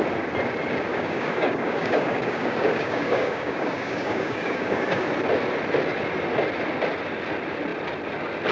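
Passenger train pulling out of the station and moving away, its wheels clacking irregularly over the rail joints over a steady rumble.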